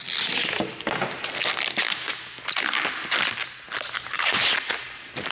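Protective plastic film being peeled off a transparent sheet panel, crackling and crinkling in a series of separate pulls.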